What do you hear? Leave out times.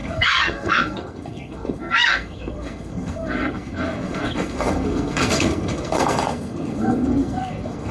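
A litter of four-week-old Belgian Malinois puppies yipping and barking in short, high-pitched calls while they play, with smaller squeals between them.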